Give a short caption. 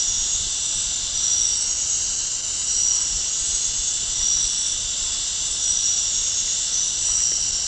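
Steady, high-pitched chorus of night insects in the forest, a pulsing trill that never stops.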